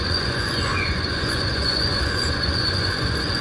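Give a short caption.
Crickets chirping steadily, a continuous high drone over a low background rumble.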